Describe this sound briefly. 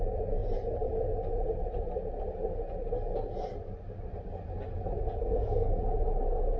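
Steady low rumble and hum of a cruise ship's machinery heard inside a passenger corridor.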